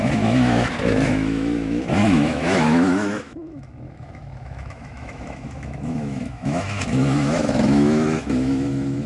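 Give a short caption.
Several enduro dirt bikes ride past one after another, their engines revving up and down as the riders work the throttle coming down the hill.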